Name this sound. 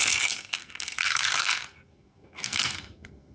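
candy pouring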